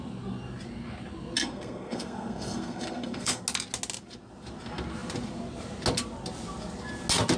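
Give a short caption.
Scattered clicks and knocks of a liquid-cooler radiator and its fans being worked loose inside a steel PC case.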